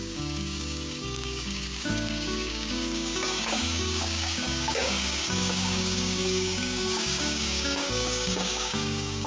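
Chicken pieces and mango masala sizzling in a non-stick frying pan, stirred and turned with a spatula that clicks against the pan a few times, most sharply about four and a half seconds in.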